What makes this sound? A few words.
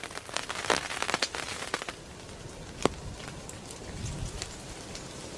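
rain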